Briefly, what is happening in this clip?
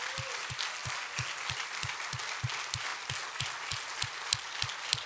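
Congregation applauding steadily, a dense patter of many hands clapping.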